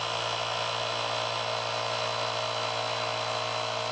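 Electric hydraulic power unit of a BVA pipe swaging (coupling) machine running steadily, an even hum, as it drives the cylinder in the swage position to pull the swage block through with no pipe loaded.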